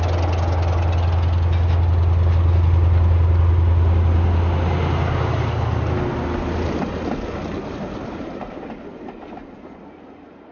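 Model railway diesel locomotive and coaches running past: a steady low rumble that fades away over the last few seconds, with a horn sounding just at the end.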